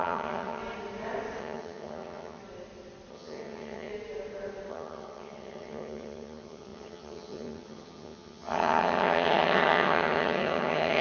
Catania, IT, San Benedetto - Nuns praying
The perpetual prayers to the Blessed Sacrament of the Benedictine nuns of San Benedetto.
Tascam RD-2d, internal mics.
Sicily, Italy, 23 February, 13:00